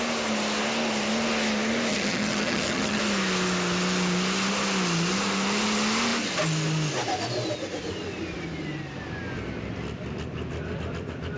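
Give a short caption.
Case IH diesel pulling tractor's turbocharged engine at full throttle through a pull.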